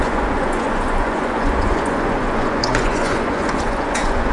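Rice and egg masala curry being mixed and eaten by hand over a steady hiss, with a couple of faint clicks in the second half.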